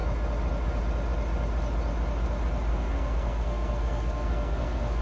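Class M2 diesel-electric locomotive passing close by at walking pace, its diesel engine running with a steady, heavy low throb.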